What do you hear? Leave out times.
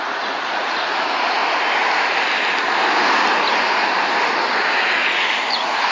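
Cars passing on a residential street: a steady hiss of tyres and engines that swells and fades as each vehicle goes by.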